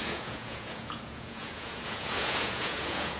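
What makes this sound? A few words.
crab shell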